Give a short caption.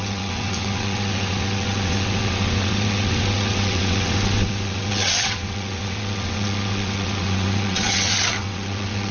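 A steady low engine or machine hum.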